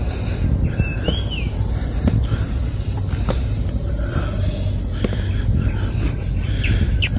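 A bird gives a whistled call that rises then falls about one and a half seconds in, and a second short call comes near the end, over a steady low rumble.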